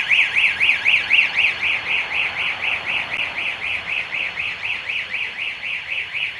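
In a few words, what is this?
alarm siren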